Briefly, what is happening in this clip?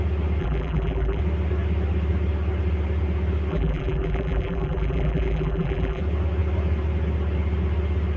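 Steady low hum of a small motor or fan running.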